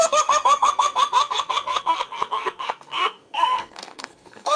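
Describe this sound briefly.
A baby laughing in several long fits of quick, repeated belly laughs and giggles.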